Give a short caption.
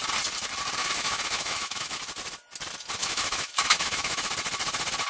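A small paint roller spreading wet glue across an epoxy-primed metal sheet: a steady sticky rolling noise in strokes, broken by short pauses as the roller changes direction. Before the rolling starts there are a few faint squeaks from the glue bottle being squeezed out.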